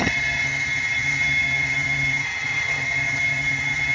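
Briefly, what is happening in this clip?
Industrial sewing machine running.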